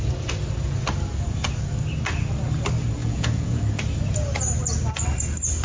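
Footsteps climbing concrete stairs: sharp, evenly spaced steps a bit under two a second, over a low steady rumble. Faint bird chirps come in near the end.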